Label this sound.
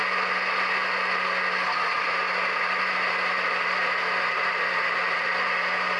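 blender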